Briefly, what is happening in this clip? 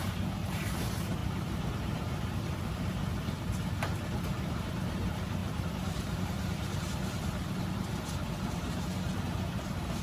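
Steady street traffic noise with a motor engine idling close by, its low hum unchanging throughout.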